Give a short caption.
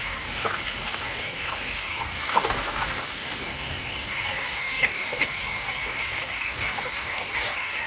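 Frog chorus at a pond: a steady high-pitched calling with many short, sharp croaks and clicks scattered over it.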